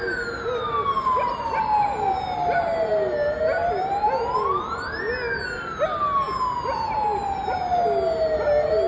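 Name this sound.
siren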